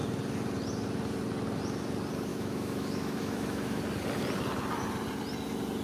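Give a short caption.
A motor running steadily with an even hum throughout.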